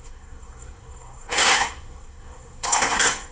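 Metal kitchen vessels and utensils clattering on the stove counter: one loud clatter about one and a half seconds in, then a longer run of clanks near the end.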